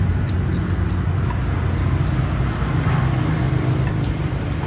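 A steady low motor drone, like an engine running at a distance, with a few faint light clicks of chopsticks against ceramic bowls.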